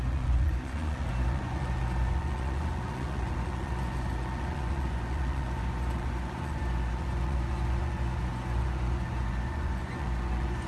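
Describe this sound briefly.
Belarus MTZ 820 tractor's four-cylinder diesel engine running steadily under load while pulling a disc plough, heard from the operator's seat.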